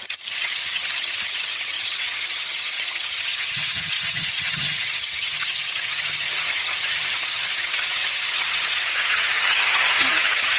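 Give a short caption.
Whole country chickens and shallots frying in hot oil in an iron kadai.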